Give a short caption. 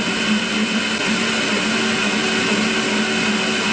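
Makera Z1 desktop CNC mill's spindle at 13,000 rpm driving a 1/8-inch three-flute end mill through aluminium, cutting a pocket. A steady whine of several tones.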